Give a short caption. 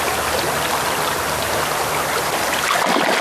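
Shallow creek running over a rocky riffle: a steady rush of water, broken a few times by brief louder bursts of noise.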